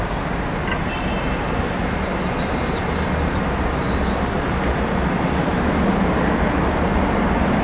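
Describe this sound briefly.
A passenger train approaching slowly along the track.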